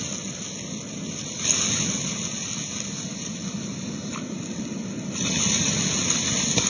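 Vacuum cleaner running with its crevice tool in carpet, sucking up coarse bath salt and rice grains that crunch up the hose. The grains get louder twice, once about one and a half seconds in and again for a longer spell near the end.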